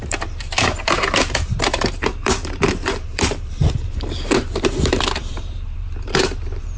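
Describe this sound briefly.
Hard plastic clicks and clatter of VHS cassettes and clear plastic clamshell cases being handled: tapes set into the cases and the cases closed and stacked, in quick irregular taps and knocks.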